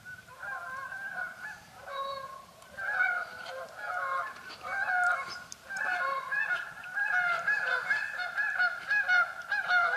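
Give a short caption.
A flock of about fifteen geese honking as they fly over, many birds calling at once in overlapping honks.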